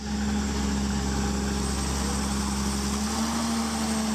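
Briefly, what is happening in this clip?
Sullair 900H portable diesel air compressor running steadily: a strong high-pitched rushing noise over the engine's drone.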